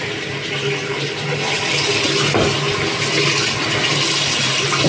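Bathroom sink tap running steadily into the basin, with a single sharp knock about two and a half seconds in.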